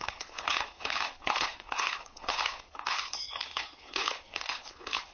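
Close-miked chewing of a mouthful of uncooked white rice: a rapid, irregular run of sharp, gritty crunches as the hard grains are bitten and ground.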